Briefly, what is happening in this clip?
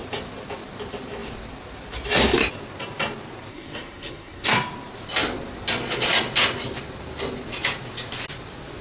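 Metal shelving posts and beams being handled and fitted together: scattered light clicks and knocks.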